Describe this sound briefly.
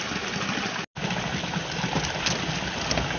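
Plastic tarpaulin rustling and crackling as it is pulled and spread out by hand, a continuous rough noise with many small sharp crinkles.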